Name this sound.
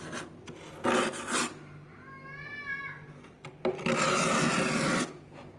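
spoon scraping frost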